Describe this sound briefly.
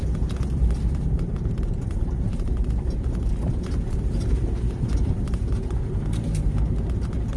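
Land Rover Freelander driving along a rough off-road lane: a steady, low engine note with frequent knocks and rattles from the body and suspension over the bumps.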